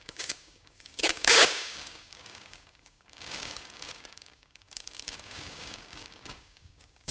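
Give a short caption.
Gravity-feed paint spray gun hissing as it sprays primer.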